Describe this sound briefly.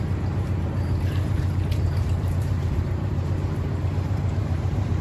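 Bulk carrier moving slowly through a canal lock at close range: a steady low rumble from the ship's engine and machinery.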